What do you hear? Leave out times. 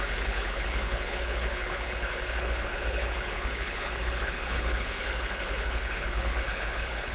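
A salon hair appliance running, giving a steady electric whir over a strong low hum.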